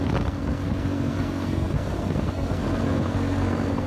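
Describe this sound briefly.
ATV engine running steadily under way, heard close up from the rider's seat.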